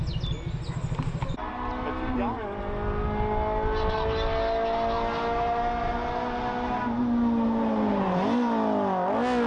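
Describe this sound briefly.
Rally car engines at high revs, climbing in pitch through the gears and dropping sharply on lifts and shifts as the cars drive a stage, in several clips joined by abrupt cuts.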